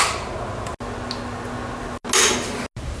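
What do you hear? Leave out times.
A quick run of short bathroom-routine sounds.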